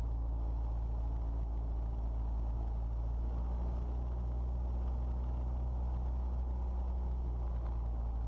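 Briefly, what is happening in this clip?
Cessna 172/180 Skyhawk's piston engine and propeller droning steadily, heard from inside the cockpit on approach.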